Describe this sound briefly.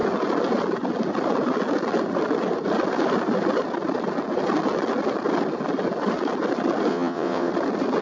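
Strong wind buffeting the camera microphone: a steady, rushing roar with no break.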